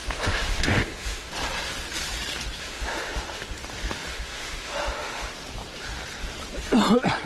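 Mountain bike tyres rolling over dry fallen leaves on a forest trail, with the rider breathing hard. Near the end comes a short, loud grunt from the rider, the loudest sound here.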